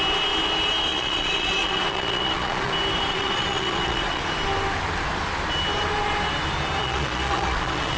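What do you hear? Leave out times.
Traffic jam.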